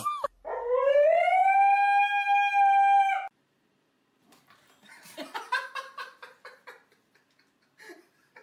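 A dog howls one long note that rises and then holds steady for about three seconds, then cuts off suddenly. After a short gap come softer, choppy whimpering sounds from an animal.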